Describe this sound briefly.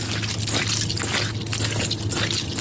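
Wet squelching and splashing of hands kneading and rubbing raw chicken gizzards in a wet stainless steel colander, in quick irregular bursts.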